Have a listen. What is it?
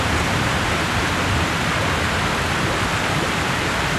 Soundscapes > Urban
ambience fountain city stream
Fontana delle 99 Cannelle, abruzzo, recorded with zoom h6
drip, founta, stream, water